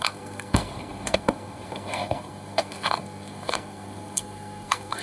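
A few faint, separate clicks and light knocks, irregularly spaced, over a low steady background hum.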